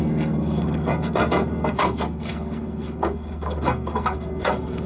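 Tubular metal hoop frames being fitted to a steel trailer bed: a string of sharp clanks and knocks, the strongest about two seconds in and again near the end, over a steady low motor hum that eases after the first second.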